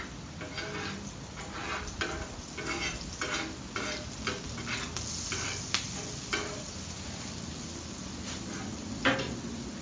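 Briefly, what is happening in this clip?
Butter and oil sizzling on a hot steel Blackstone flat-top griddle with a steady hiss, the butter bubbling and foaming.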